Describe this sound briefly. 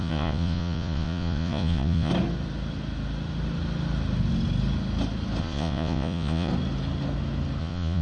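Morbark Boxer 320 mini skid steer loader's engine running, its pitch stepping up and down as the bucket is lowered and the machine drives on its tracks.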